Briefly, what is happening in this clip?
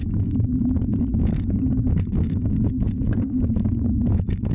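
Wind buffeting an action camera's microphone as a steady low rumble, with many sharp rattles and knocks from riding fast over a bumpy dirt forest trail.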